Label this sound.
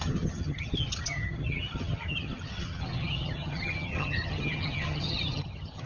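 birds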